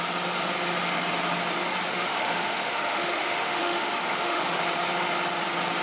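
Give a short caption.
Electric kitchen blender running, blending the green tikka marinade.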